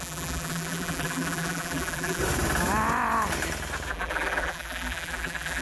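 Small single-cylinder 6 HP diesel engine of a garden tractor running with a steady diesel knock, dropping lower and quieter a little after the halfway point. About two and a half seconds in, a short wavering call rises and falls in pitch over the engine.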